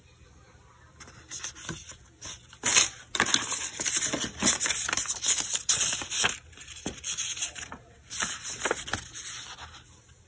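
Paper receipts and tissue paper rustling and crinkling as they are handled, in a run of bursts that is busiest in the middle and dies away near the end.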